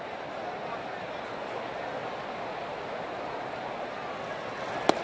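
Ballpark crowd murmuring steadily, then a single sharp pop near the end as a 93 mph inside fastball smacks into the catcher's mitt for a called strike.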